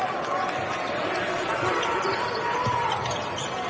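Basketball dribbled on a hardwood court, heard over the background noise of the arena.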